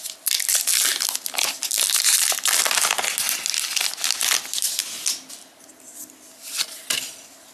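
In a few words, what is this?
card pack wrapper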